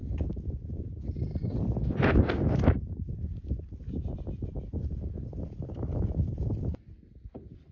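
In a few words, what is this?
sheep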